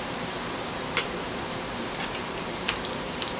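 A few sharp, irregular clicks of a magnetic screwdriver and a small screw against a laptop's plastic lid as the screw is set in place, coming closer together near the end.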